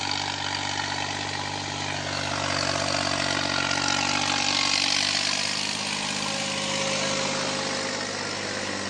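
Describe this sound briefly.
A 65 hp New Holland 5620 tractor's diesel engine running at a steady speed while it pulls a cultivator through the soil.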